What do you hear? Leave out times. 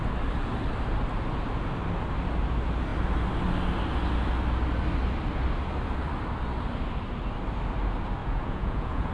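Steady city road traffic.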